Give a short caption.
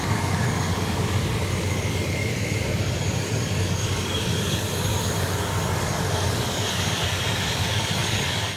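ATR 72-600 turboprop engine heard from inside the cabin, running on the ground after landing: a steady drone with a strong low hum.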